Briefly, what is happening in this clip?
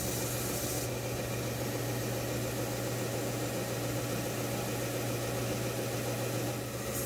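Belt sander running with a steady motor hum while a knife-handle block is pressed against the sanding belt, giving a rubbing, hissing grind.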